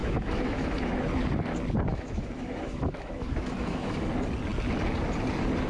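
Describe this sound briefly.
Wind rushing over an action camera's microphone and mountain bike tyres rolling on a dirt trail as the bike is ridden fast, with frequent knocks from the bike over bumps.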